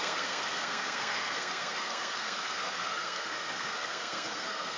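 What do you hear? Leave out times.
Model railway goods train, a small tank locomotive hauling vans and tank wagons, running along the track with a steady whirr and rattle.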